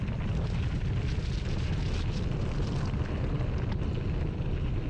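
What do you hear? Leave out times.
Wind buffeting the action-camera microphone and tyre rumble on gravel as a Kona Hei Hei mountain bike rolls along a dirt farm track.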